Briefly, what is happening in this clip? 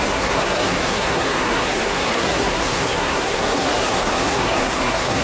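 Rough storm surf breaking and washing around the wooden pilings of a pier.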